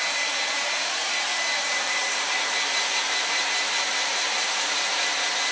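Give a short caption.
Handheld hair dryer blowing steadily on its fan, a thin high motor whine over the rush of air.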